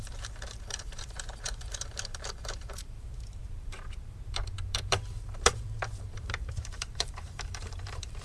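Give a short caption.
Screws being backed out of the metal stand bracket: repeated light metallic clicks and clinks of screws and tools, with stretches of fine rattling.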